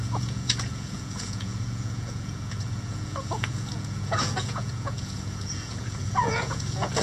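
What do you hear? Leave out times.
Chickens clucking in a backyard flock.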